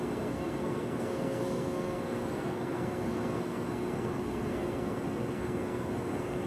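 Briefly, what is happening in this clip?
Breda A650 subway train pulling away down the tunnel.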